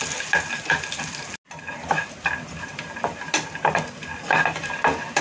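A wooden spatula stirring and scraping chopped cashews frying in ghee in a nonstick pan, with a light sizzle under the strokes. The sound cuts out for a moment a little over a second in.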